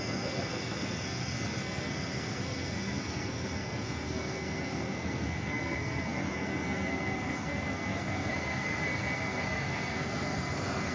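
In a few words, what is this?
jet aircraft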